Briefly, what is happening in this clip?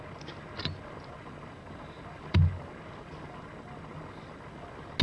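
A prospecting pick striking into hard, stony red soil.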